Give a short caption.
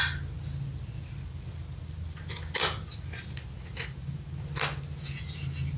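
Aluminium sunshade hood and cylindrical aluminium CCTV camera housing being handled and fitted together: a series of sharp metal clicks and clacks, some coming in quick pairs, with faint scraping between them.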